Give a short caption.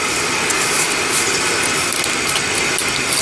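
Sharp carving knife shaving and scraping a wooden spatula blank.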